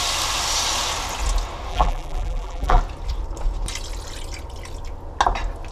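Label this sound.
pouring water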